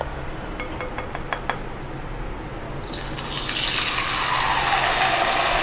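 A batter-coated pappadam frying in hot oil in a kadai. After a few faint clicks, the oil starts sizzling about two and a half seconds in, as the pappadam goes in, and the sizzle grows steadily louder.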